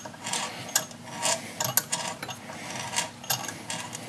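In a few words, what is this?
tap wrench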